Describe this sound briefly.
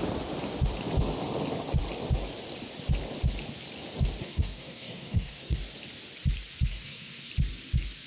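Steady rain with thunder.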